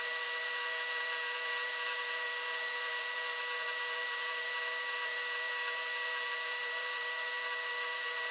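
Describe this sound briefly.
Milling machine spindle running fast with a small ground internal thread mill cutting a thread: a steady whine made of several held tones over a hiss, unchanging throughout.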